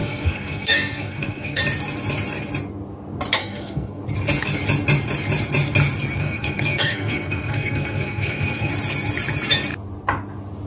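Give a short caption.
Wire balloon whisk scraping and clinking against a stainless steel saucepan, with sharp clinks now and then, as butter is whisked into a reduced shallot and white-wine base to mount a beurre blanc.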